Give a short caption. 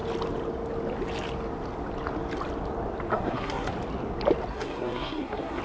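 Kayak paddling on calm water: a double-bladed paddle dipping, splashing and dripping in repeated strokes.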